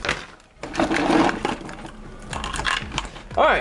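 Small hard-plastic toy dinosaurs and plastic toy trees clattering and knocking together as a hand rummages through them in a clear plastic bucket, in a run of irregular clicks and rattles.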